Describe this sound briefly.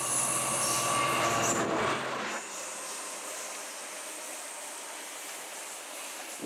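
Freightliner Class 66 diesel locomotive's EMD two-stroke V12 engine working hard (thrash) as it comes up, growing steadily louder and peaking as it passes beneath.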